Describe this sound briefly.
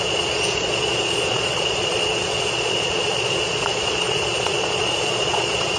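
Tropical rainforest ambience: a steady, high-pitched insect drone over an even hiss, with a couple of faint ticks.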